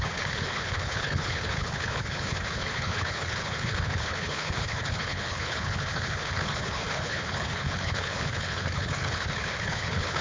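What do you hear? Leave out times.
Radial aircraft engine turning its propeller, running steadily.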